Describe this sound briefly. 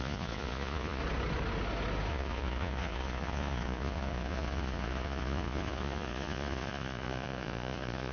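Heavy diesel trucks pulling trailers driving past on a highway: a deep, steady engine drone with road and traffic noise.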